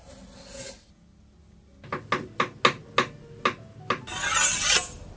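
Kitchen scissors snipping through the peeled cap of a dryad's saddle mushroom on a wooden board, a quick run of about eight crisp cuts. Before them comes a brief knife scrape through the mushroom, and a short hiss follows near the end.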